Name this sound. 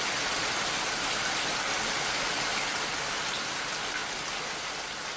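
rain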